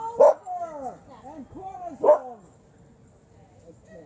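A dog barking twice, loudly, about two seconds apart, with shorter rising-and-falling yelping calls in between.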